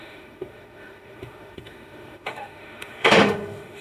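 A plastic cup set down onto a table with a single sharp knock about three seconds in, after a few light clicks of handling.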